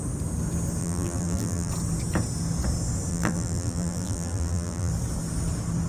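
Steady high-pitched insect chorus, with a low hum underneath. Two short clicks come about two and a half and three and a half seconds in.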